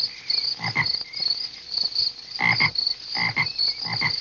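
A frog croaking in several short, rasping calls, each about a second apart after the first second, over steady, fast-pulsing cricket chirping.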